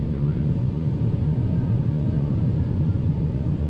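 Combine harvester running with a steady low rumble while unloading corn through its auger into a grain cart on the go.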